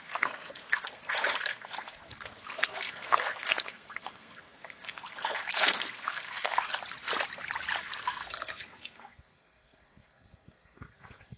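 Water splashing and trickling irregularly, stopping abruptly about nine seconds in, leaving only a steady high-pitched whine.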